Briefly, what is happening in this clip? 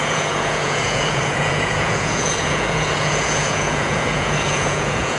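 Heavy construction machinery running in the distance.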